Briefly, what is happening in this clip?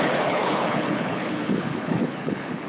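City road traffic with buses.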